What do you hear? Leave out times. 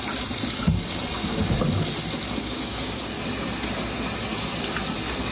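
Water running from a kitchen faucet into a stainless-steel sink as hands are lathered with dish soap and rinsed under the stream.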